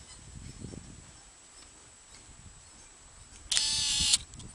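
Low, uneven rumble of wind and handling on a handheld camera's microphone. About three and a half seconds in comes one short, steady, high-pitched tone, like a beep, lasting just over half a second.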